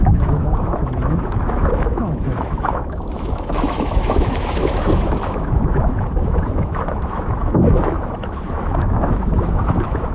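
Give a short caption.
Sea water rushing along a Think Six surfski's hull as it is paddled through choppy water, under a low wind rumble on the microphone.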